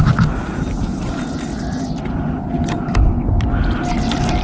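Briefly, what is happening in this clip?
Handling noise from a fishing rod and reel during shore casting and retrieving.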